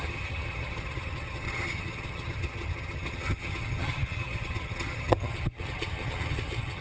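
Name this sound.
dirt bike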